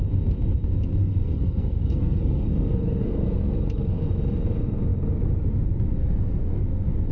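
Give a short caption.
Airbus A321neo jet engines at takeoff thrust, heard from inside the cabin over the wing as the aircraft leaves the runway and climbs.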